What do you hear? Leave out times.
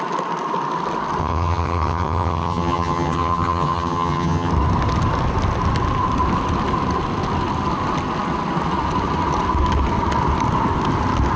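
A model railway train running on its track, heard through a camera riding on the train: a steady motor whine with the wheels rattling on the rails.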